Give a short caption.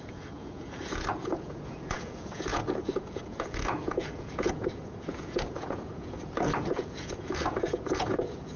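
Hand tools and metal engine parts clicking, clinking and knocking under a car's hood, in irregular clusters with short pauses, as parts around the upper cam gear cover are worked on by hand.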